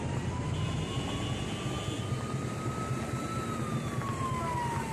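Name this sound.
siren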